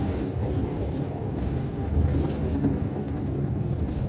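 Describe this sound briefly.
Mercedes-Benz Citaro city bus heard from inside near the front while driving: its engine runs steadily under road noise.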